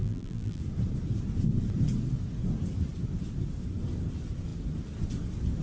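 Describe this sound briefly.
Rain falling during a thunderstorm.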